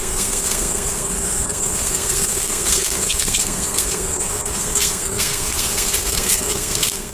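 Insects at night: a steady high-pitched trill with a low buzz beneath it. In the middle there is a run of short, faint crackles, and everything cuts off near the end.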